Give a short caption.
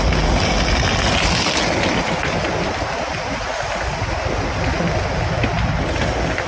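Steady rush of wind on the microphone over the low rumble of a fat bike's wide tyres rolling on wet pavement, with a few faint ticks.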